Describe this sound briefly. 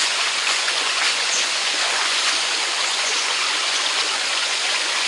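Mountain stream flowing over rocks: a steady rush of water, with faint small splashes and trickles scattered through.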